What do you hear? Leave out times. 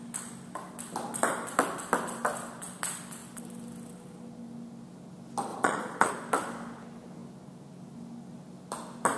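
Table tennis serves, one after another: each is a run of sharp pings from the celluloid ball on bat, table and floor, the bounces coming quicker and fainter as the ball settles. About seven serves in a row.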